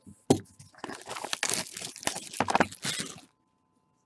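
Plastic wrap being torn and crinkled off a sealed trading card box: a sharp crack about half a second in, then dense crinkling for about two and a half seconds that stops suddenly.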